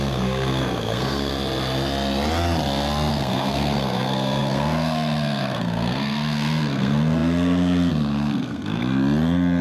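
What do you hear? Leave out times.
Engine and propeller of a 35% scale Aeroworks Extra 260 radio-control aerobatic plane in flight, its pitch rising and falling again and again with throttle and passes.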